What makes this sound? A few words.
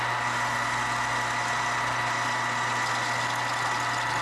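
lathe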